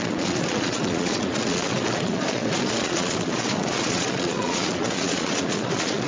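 Street ambience in a narrow urban alley: a steady noisy hush with faint, indistinct distant voices and many small irregular clicks and crackles.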